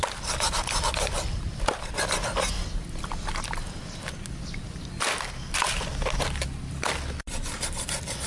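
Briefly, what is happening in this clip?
A large knife slicing and scraping through stingray skin and flesh.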